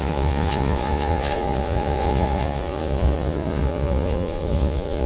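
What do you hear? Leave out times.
Oset 24 electric trials bike's motor whining at a fairly steady pitch while riding, over a rough low rumble from the tyres and ground, with a few light ticks early on.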